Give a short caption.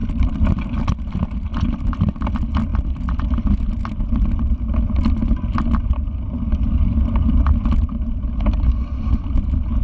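Mountain bike rolling over a rough dirt trail, heard through an action camera mounted on the bike: a loud steady low rumble of wind and tyre noise.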